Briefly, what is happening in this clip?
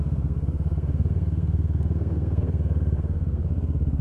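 Motorcycle engine running under way at low road speed, a steady deep beat of exhaust pulses.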